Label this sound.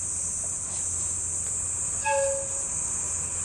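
diesel locomotive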